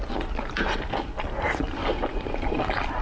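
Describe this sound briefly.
Close-miked eating: a person biting and chewing whole prawns in chili sauce, the shells crunching in quick, irregular crackles.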